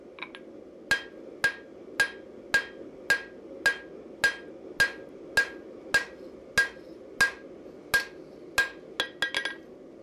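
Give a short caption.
Hand hammer striking a red-hot laminated knife blade on a steel anvil, each blow ringing.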